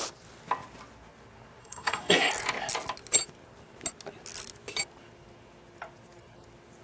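Metal hand tools clinking and rattling against rusty brake hose fittings while a ratchet and socket work the old brake flex hose loose from the caliper. A short rasping rush comes near the start, a cluster of clanks about two seconds in, and then scattered single clicks.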